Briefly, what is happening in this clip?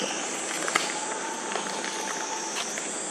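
A steady, high insect drone that slowly wavers in pitch, with scattered small clicks and rustles in dry leaf litter.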